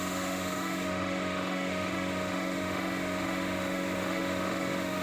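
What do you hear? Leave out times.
Compressed-air spray gun hissing as it sprays melamine lacquer onto wood, over the steady hum of an air compressor motor running.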